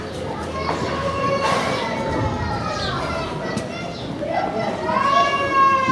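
Children shouting and calling out as they play, high voices with drawn-out calls, the longest and loudest near the end.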